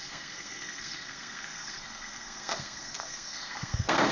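Ford 460 V8 in a 1979 F-150 running faintly and steadily, with a couple of small knocks and then a short burst of loud bangs near the end.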